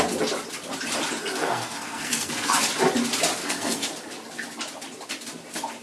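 Water sloshing in a bathtub full of rubber balloons, with balloons bumping, rubbing and giving short squeaks against one another and the tub. It is louder for the first few seconds and fainter toward the end.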